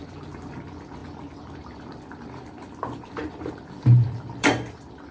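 Curry gravy simmering in a steel kadai on a gas stove: a steady bubbling hiss with a few small pops, a low thump and a sharp click about four and a half seconds in.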